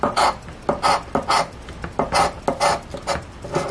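A coin-shaped scratcher token rubbing the scratch-off coating off a paper lottery ticket in quick, short strokes, about four a second.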